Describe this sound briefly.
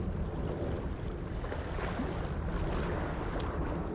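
Wind buffeting the microphone over the sound of sea water moving against the breakwater: a steady rushing noise with a low rumble.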